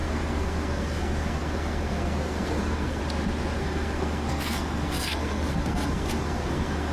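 Steady low machine hum with a faint steady whine, and two short scrapes on a plastic cutting board about five seconds in as mullet fillets are handled.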